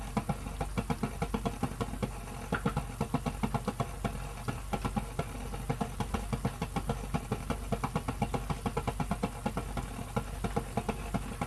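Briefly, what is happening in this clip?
Thick sweet-and-sour pork sauce simmering in a frying pan, bubbling and popping steadily in quick succession.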